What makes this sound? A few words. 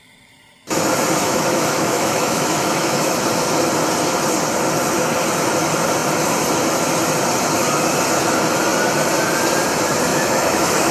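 hovercraft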